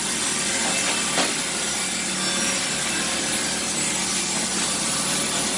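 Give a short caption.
Industrial horizontal band sawmill running and cutting a log: a loud, steady sawing noise of the blade in the wood, with a few sharp knocks in between.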